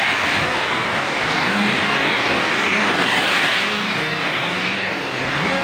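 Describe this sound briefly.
Small waves breaking and washing up a beach.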